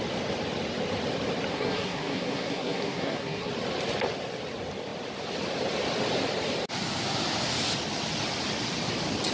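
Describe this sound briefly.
Surf breaking on a rocky shore: a steady rush of waves, with a few short sharp clicks over it.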